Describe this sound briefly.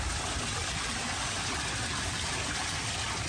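Small artificial waterfall pouring from a spout into an ornamental pond, a steady splashing trickle.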